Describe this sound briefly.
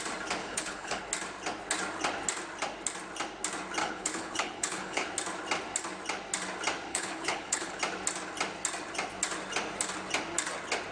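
Automatic packing-clip making machine running, with a fast, even, steady rhythm of mechanical clacks as it forms clips.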